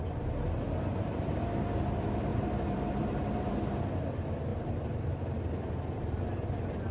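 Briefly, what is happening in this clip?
Scania OmniDekka double-decker bus's diesel engine, heard from inside on the upper deck, running under load along with road noise.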